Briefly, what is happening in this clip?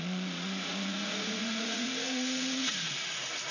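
Holden VL Turbo's RB30 turbocharged straight-six revving up.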